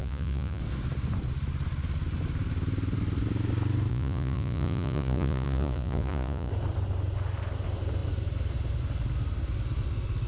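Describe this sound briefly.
Honda CB500X's 471 cc parallel-twin engine running as the motorcycle rides over a dirt trail, heard from on board.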